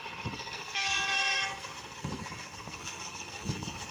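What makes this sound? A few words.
horn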